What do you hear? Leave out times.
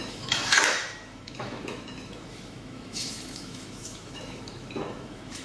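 Hands working over a glass blender jar, squeezing lime and dropping ingredients in: a few light knocks and clinks against the glass.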